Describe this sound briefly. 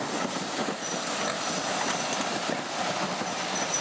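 Steam-hauled passenger train approaching and passing close by: locomotive and carriage wheels clattering over the rail joints, growing louder as it nears. A thin high wheel squeal comes in over the clatter in the later part.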